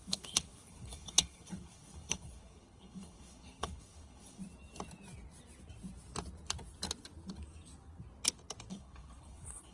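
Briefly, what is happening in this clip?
Irregular small clicks and taps of hands and a small tool working on the plastic side-mirror housing of a VW Golf MK5 GTI, with a steady low rumble underneath.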